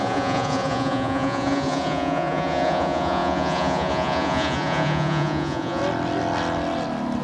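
Engines of two large radio-controlled scale biplanes, a Stearman PT17 and an Udet Flamingo with a home-built radial engine, running steadily in flight overhead. Their tones drift slowly in pitch as the planes circle.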